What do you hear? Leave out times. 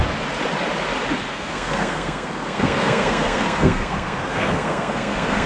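Sea water washing and lapping with wind on the microphone, a steady rush broken by a few soft low thumps.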